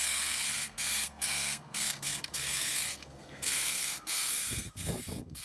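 Aerosol spray paint can hissing in about six short bursts of roughly half a second to a second each, with brief gaps between them; a short handling noise about four and a half seconds in.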